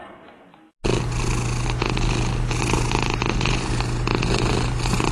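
A Manx cat purring steadily close to the microphone, starting abruptly about half a second in after a short silence, with a low hum and a crackly texture.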